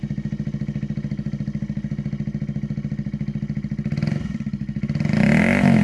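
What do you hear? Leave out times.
Honda Monkey 125's single-cylinder four-stroke engine idling through an Akrapovic slip-on muffler on the stock header pipe.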